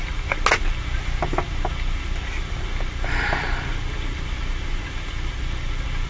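A tarot card laid down on the table with one sharp tap about half a second in, followed by a few small ticks of cards being handled, over a steady low hum.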